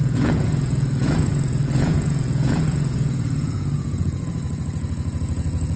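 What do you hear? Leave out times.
1988 Honda Shadow VT1100's V-twin engine running steadily on its first start after a carburettor rebuild. It has just fired up and is idling.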